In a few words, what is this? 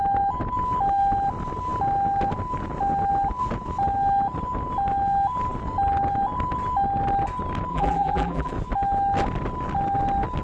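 siren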